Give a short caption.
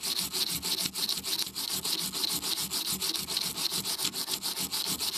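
A stiff-bristled brush scrubbing the wet, grimy switch plate of a DECK Hassium mechanical keyboard between its blue switches, in quick back-and-forth strokes.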